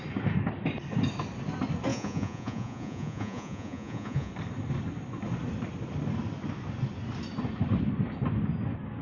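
Trains rolling at speed over points and rail joints: a steady wheel rumble broken by irregular sharp clacks, with the wheels clattering through the crossings. It is heard from the doorway of a moving coach, with an EMU local running on the next track.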